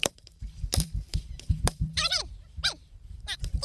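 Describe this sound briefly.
Small-arms fire: single rifle shots and machine-gun bursts at irregular intervals.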